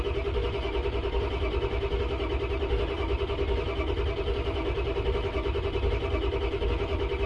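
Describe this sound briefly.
The starter motor is cranking the 7.3 L Powerstroke V8 diesel steadily without it firing, a crank-no-start, while the batteries begin to pull down.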